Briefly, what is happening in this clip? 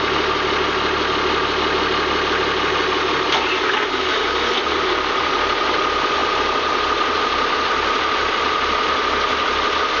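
Volvo Penta inline marine diesel engine idling steadily in the open engine bay of a sterndrive motor cruiser, an even low throb with a steady whine over it.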